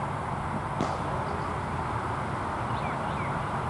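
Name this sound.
ambient noise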